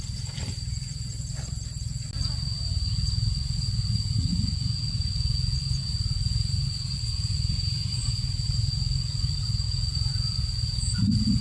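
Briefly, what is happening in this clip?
Insects trilling steadily at a high pitch over a low outdoor rumble.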